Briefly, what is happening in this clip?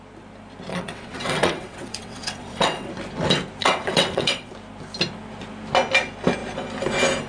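MIG welding arc, a steady crackling hiss laid down in several runs.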